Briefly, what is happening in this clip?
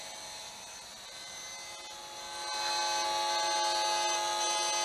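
Esmog Spion 5G EMF meter's audio output buzzing as it picks up the electric field, a steady multi-tone buzz.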